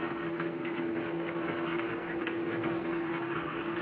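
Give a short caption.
Small motor-driven drum mixer of the cement-mixer kind running with shrimp feed tumbling inside: a steady motor hum under a constant rushing rattle.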